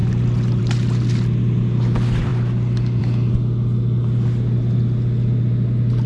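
A steady low mechanical hum runs throughout, with splashing water as a steelhead is scooped into a landing net near the bank.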